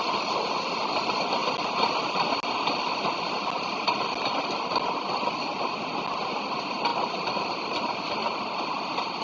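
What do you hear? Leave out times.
Locomotive-hauled passenger train running slowly through a station.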